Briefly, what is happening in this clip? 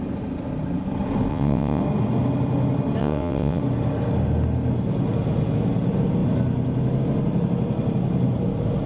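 Steady running noise of a moving vehicle heard from inside it: engine and road rumble, holding an even level throughout.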